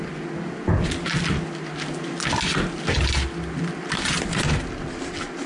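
A wooden food puzzle with plastic pegs knocked and clattered by a Harris's hawk pulling at its pieces: a run of sharp knocks and clacks in several short clusters, the loudest a little before the end.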